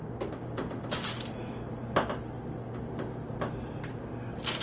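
Light clicks and taps of raw biscuit dough being set and pressed into a metal baking pan, with three short hisses about a second apart over a faint steady low hum.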